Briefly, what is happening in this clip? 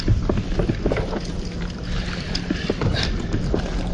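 Water slapping and splashing against a sea kayak's hull in small irregular knocks, over a steady low rumble of wind on the microphone.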